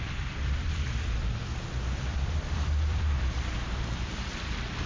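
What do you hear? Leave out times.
Wind rumbling on the microphone over a steady hiss of city street noise.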